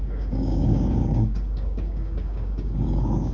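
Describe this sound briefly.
Dog growling in three low, rough rumbles, guarding the tennis ball held between its paws from a hand reaching in.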